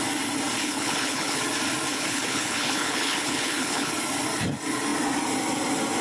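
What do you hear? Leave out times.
Handheld gas torch burning with a loud, steady rushing hiss as its flame scorches oak blocks.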